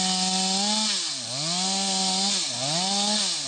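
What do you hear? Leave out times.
Two-stroke chainsaw cutting into the trunk of a sengon tree at full throttle.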